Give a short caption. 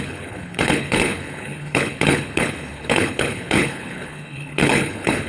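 Aerial fireworks shells bursting overhead one after another, a continuous run of sharp bangs in quick clusters with crackling in between.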